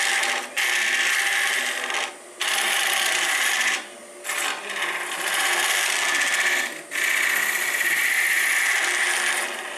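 A turning tool cutting into a spinning cedar blank on a wood lathe as the end is rounded into a sphere: a loud scraping hiss in five passes, each one to three seconds long, with short breaks as the tool comes off the wood.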